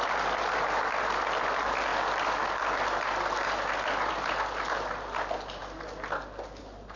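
Audience applauding, a dense patter of many hands clapping that thins out and dies away over the last couple of seconds.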